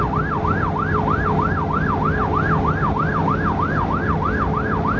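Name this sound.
siren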